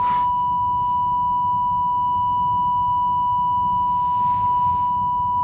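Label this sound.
loudspeaker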